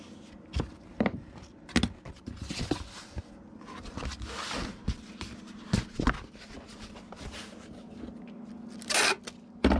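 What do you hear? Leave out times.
Packing a comic book for shipping: scattered knocks, taps and scrapes as packing materials are handled, over a steady low hum.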